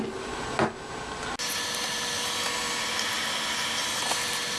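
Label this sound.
clicks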